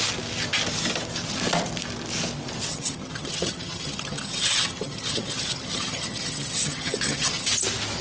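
Light clicks, knocks and rustles of a Mercury 250 Pro XS outboard's lower cowling panel being pressed and worked into place by hand, with one sharp snap about seven and a half seconds in, over a faint steady hum.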